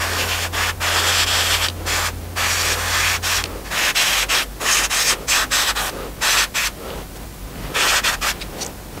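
Airbrush spraying acrylic paint in many short stop-start bursts of hiss.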